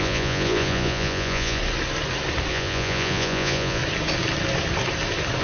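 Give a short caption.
Banana fritters deep-frying in hot oil in a kadai: a faint, steady sizzle and crackle, with a few light clicks scattered through it.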